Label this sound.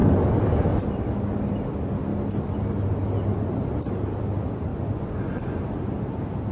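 northern cardinal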